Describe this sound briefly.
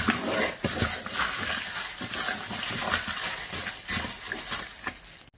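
A plastic-gloved hand mixing raw chicken wings in a ketchup marinade in a bowl.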